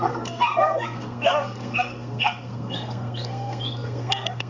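Dogs barking in a kennel yard: short barks about every half second for the first three seconds or so, over a steady low hum. A quick run of sharp clicks comes near the end.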